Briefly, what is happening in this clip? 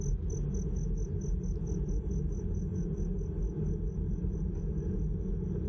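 Steady wind rumble buffeting the action camera's microphone as the bicycle rolls along at speed.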